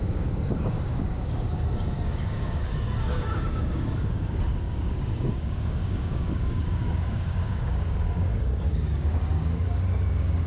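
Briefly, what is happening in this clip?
Honda Gold Wing touring motorcycles heard from onboard a riding bike: a steady low engine and road rumble.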